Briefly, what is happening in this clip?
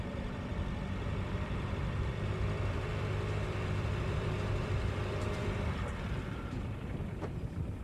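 Steady low rumble of an idling vehicle engine.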